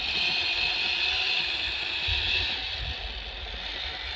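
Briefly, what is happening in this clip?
RC rock crawler's electric motor and geartrain whining as it climbs over loose gravel, the pitch shifting with the throttle.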